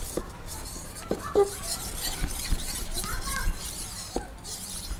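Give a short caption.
Vanadis 8 steel golok blade stroked back and forth on a wet natural Bogor whetstone of about 600 grit.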